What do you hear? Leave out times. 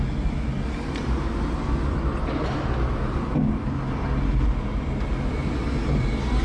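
5-ton electric forklift truck running, heard from its cab: a steady low hum with a few sharp knocks and clunks as it handles the load.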